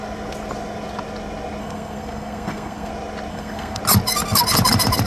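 A steady low hum under a constant hiss. About three and a half seconds in it is broken by a quick cluster of sharp knocks and clatters lasting just over a second.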